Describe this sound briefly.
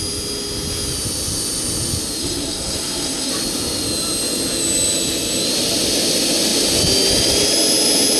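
Radio-controlled F-15 model jet taxiing with its engines running: a steady jet whine that grows louder as it comes closer.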